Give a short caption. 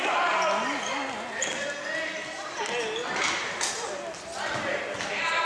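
A football being kicked and bouncing on a sports-hall floor, with repeated knocks that echo in the large hall. Young players' and onlookers' voices call out over the play.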